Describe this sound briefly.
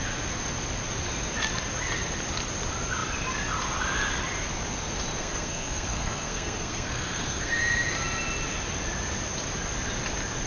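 Rainforest ambience picked up by a trail camera: a steady high-pitched insect chorus over an even hiss.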